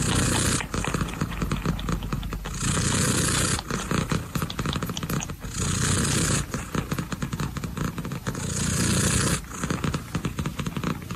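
Ginger tabby cat purring close to the microphone, swelling louder about every three seconds.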